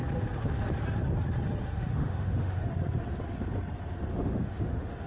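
Motor scooter running along a road, a steady low rumble with wind buffeting the camera's microphone.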